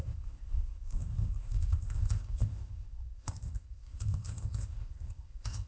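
Typing on a computer keyboard: irregular key clicks over a low steady hum.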